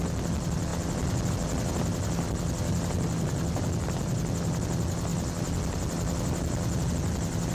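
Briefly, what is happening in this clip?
MT-03 gyroplane in cruising flight, heard from on board.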